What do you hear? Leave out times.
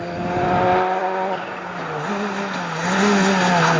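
Rally cars coming past one after another under hard acceleration. Each engine note climbs through the gears and drops on lift-off and downshifts, and the sound breaks off abruptly between cars.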